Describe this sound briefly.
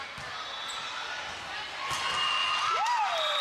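Indoor volleyball rally in a large, echoing gym: sharp hits of the ball.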